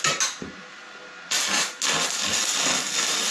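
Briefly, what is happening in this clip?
Electric arc welding, tack-welding two steel pieces together.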